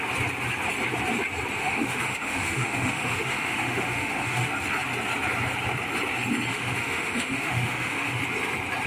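Diesel-driven mobile corn sheller (dos jagung) running steadily under load as it shells unhusked corn. Its engine and threshing drum make a constant loud din with an even low throb.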